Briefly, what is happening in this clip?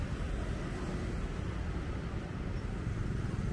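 City street traffic: the engines and tyres of passing cars and motorbikes make a steady low rumble, with a few vehicles swelling past.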